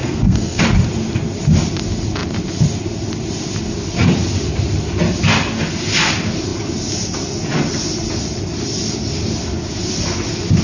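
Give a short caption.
Steel taping knife scraping joint compound onto drywall seams and against the edge of a mud pan, in irregular strokes with occasional sharp taps. A steady low hum runs underneath.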